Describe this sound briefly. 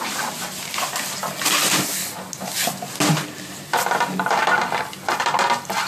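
An Airedale terrier nosing and pawing at a rotating-disc treat puzzle: irregular clicks, knocks and clatter from the disc and treats, with short bursts of sniffing.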